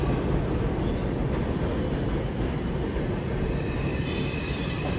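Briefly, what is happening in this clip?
R142 subway train pulling out of the station and running away along the track.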